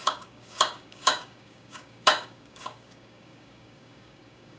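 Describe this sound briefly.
Kitchen knife chopping a red onion on a wooden surface.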